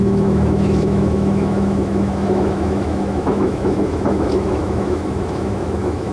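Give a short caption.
Train running along the rails: a steady rumble.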